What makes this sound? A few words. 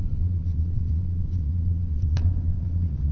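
rumble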